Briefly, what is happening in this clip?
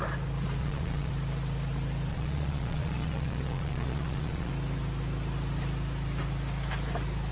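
Steady low mechanical hum.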